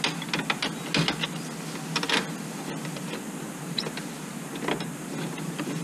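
Scattered clicks and knocks of the hatch brace's mount and screw being handled and fitted at the boot floor, the loudest about a second in and another about two seconds in, over a low steady hum.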